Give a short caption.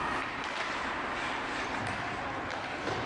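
Ice hockey rink during play: a steady wash of skates scraping on the ice, with a few sharp clacks of sticks and puck.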